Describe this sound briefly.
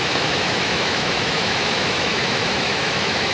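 Water spilling over the crests of a concrete barrage weir and falling into the channel below: a steady, even rush of falling and splashing water.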